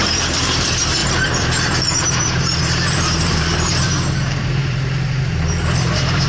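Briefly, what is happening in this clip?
Bulldozer's diesel engine running with a steady low drone and rough mechanical noise over it.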